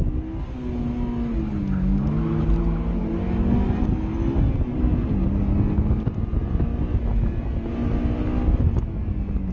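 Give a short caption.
Honda S2000 AP1's stock 2.0-litre F20C four-cylinder engine, heard from the open cockpit, running at full effort through an autocross course.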